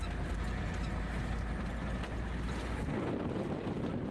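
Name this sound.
truck engine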